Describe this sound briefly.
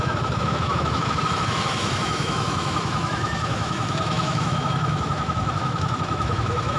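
A slow-moving motor vehicle's engine runs steadily with a low rumble, and a steady high-pitched tone sounds over it.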